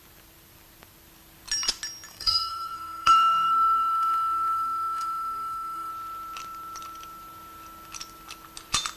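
Antique hand-forged iron padlock being opened by hand: a few metallic clicks from the mechanism, then a single clear bell-like ring that fades slowly over about five seconds, and a handful of clicks near the end as the shackle comes free.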